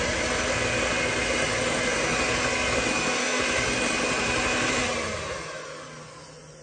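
Electric hand mixer running steadily, its beaters whisking cake batter. About four and a half seconds in it is switched off and its whine falls away as the motor spins down.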